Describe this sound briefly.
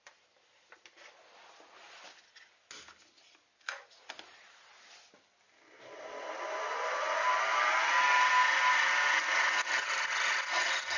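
A few faint clicks and knocks.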